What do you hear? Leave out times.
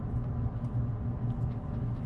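A JR Kyushu 787 series electric train stands in the station with its doors shut, and its onboard equipment hums steadily with a low drone and several held tones.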